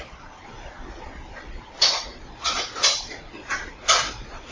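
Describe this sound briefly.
A 10 mm spanner working two small nuts on a brush cutter's metal bracket.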